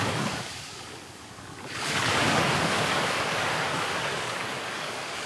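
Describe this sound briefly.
Sea waves washing in foaming surges over a flat rock shelf at the shoreline.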